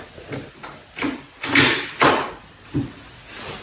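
Knocks and clicks from an antique brass chandelier being handled and plugged in on a work table after rewiring: several light knocks, with two louder ones near the middle.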